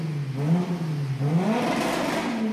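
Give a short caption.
Remapped Audi A5 3.0 TDI V6 diesel with a Milltek exhaust, revved again and again in quick blips from idle, with a few sharp pops among the revs.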